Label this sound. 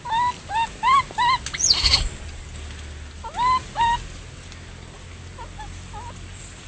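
monkey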